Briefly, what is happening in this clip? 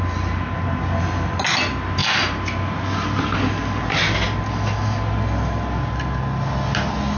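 Small metal repair tools handled on a tabletop: a few light clicks.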